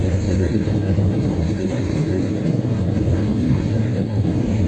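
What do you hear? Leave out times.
Diesel freight locomotive horn sounding several long chord blasts with short breaks.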